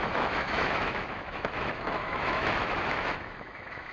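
Toyota Hilux pickup driving through shallow creek water, its tyres splashing and churning the water over a low rumble. The splashing cuts off about three seconds in as the truck comes to a stop against the sand bank.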